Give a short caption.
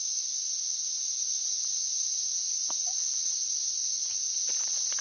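Steady high-pitched insect chorus of summer woods, a continuous shrill hiss, with a few faint footsteps on a gravel path.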